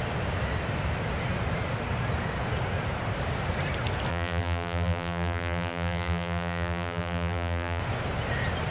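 Steady low rumble, with faint duck quacks about three and a half to five and a half seconds in.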